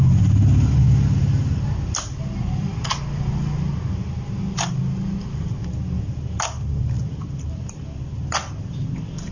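Thick slime being pressed and kneaded by hand, giving about six sharp clicks, one every second or two, as air pockets pop. A low steady hum runs underneath.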